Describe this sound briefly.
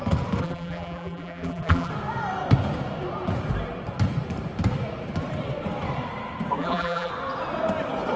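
Volleyballs being hit and bouncing on a hard court floor: repeated sharp slaps and thuds at irregular intervals, over indistinct voices of players.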